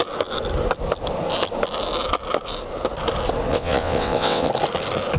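Longboard's urethane wheels rolling on a concrete sidewalk: a steady rolling hum with frequent sharp clacks as the wheels cross the sidewalk joints. A low rumble comes in near the end.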